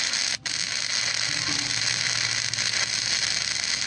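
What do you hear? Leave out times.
Wire-feed (MIG) welder welding the engine mounting plate: a steady crackling hiss of the arc.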